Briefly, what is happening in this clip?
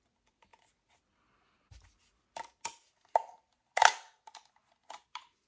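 Plastic pump housing of an all-in-one PC water cooler being pried apart with a small screwdriver.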